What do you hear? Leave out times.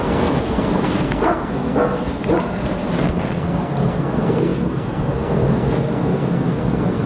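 Wind rumbling on the microphone over steady outdoor background noise.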